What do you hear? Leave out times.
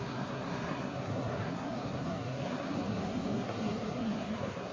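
Steady city street traffic noise, with a low steady engine hum from vehicles running.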